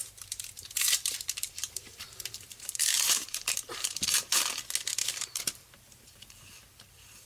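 A foil Yu-Gi-Oh booster pack wrapper being torn open and crinkled by hand. The crackling is loudest in a couple of sharp rips around the middle, then the cards are slid out.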